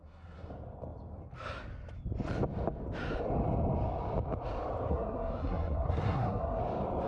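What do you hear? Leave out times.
Skateboard wheels rolling over concrete, broken again and again by sharp clacks and slaps of the board: tail pops, landings and the deck or trucks striking ledges and the ground.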